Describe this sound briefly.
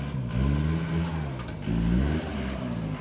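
Modified off-road jeep's engine revving hard over and over as it works up a rutted dirt climb.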